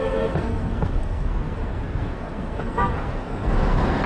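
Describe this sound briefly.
City road traffic noise from a car driving along.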